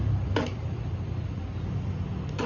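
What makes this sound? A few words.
vehicle engine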